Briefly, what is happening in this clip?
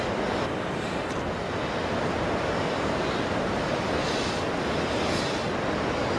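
BR Standard Class 4MT 2-6-4 tank steam locomotive moving slowly as a light engine, giving a few soft, irregularly spaced hissing exhaust beats over a steady rushing background.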